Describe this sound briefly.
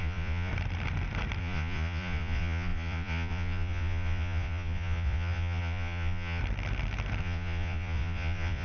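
Briggs & Stratton Animal single-cylinder four-stroke kart engine running at race speed, recorded on board the kart. The engine note holds fairly steady, with small shifts in pitch.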